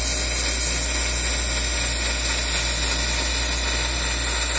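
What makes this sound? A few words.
welder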